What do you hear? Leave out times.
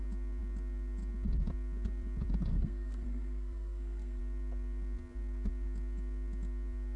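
Steady electrical mains hum on the recording, broken by a few short clicks.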